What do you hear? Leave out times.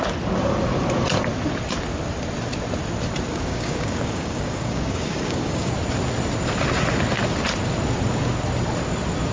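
Leaves and dry grass rustling as large leaves are picked and bundled by hand, with a few sharp snaps.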